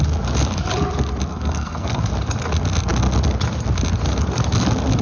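Kick scooter wheels rolling over a concrete floor: a steady low rumble, with air buffeting the microphone as it moves.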